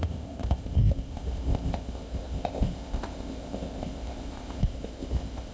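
Seawater sloshing and rumbling around an underwater camera held just below the surface, with dull knocks against the camera: a sharp one about a third of half a second in, another about a second later, and one about four and a half seconds in.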